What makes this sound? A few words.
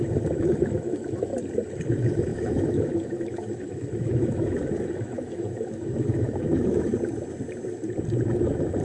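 underwater bubbling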